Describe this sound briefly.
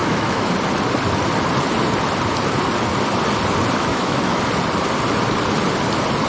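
River water rushing steadily, a continuous even noise with no breaks.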